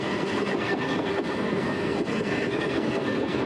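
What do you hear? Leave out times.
Freight train of tank cars rolling past close by: steady loud noise of steel wheels on the rails, with faint steady ringing tones.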